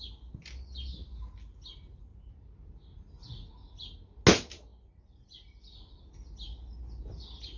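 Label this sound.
air pistol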